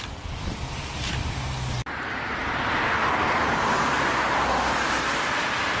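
Straight-piped BMW M3 E92 with its 4.0-litre V8: first a low, uneven rumble as the car rolls slowly on wet ground, then, after an abrupt cut, a steady rising hiss of tyres on a wet road with the engine note growing as the car approaches at speed, its pitch becoming audible near the end.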